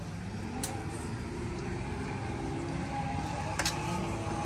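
Drift car engine revving up and down in repeated rising and falling sweeps, with a couple of sharp pops.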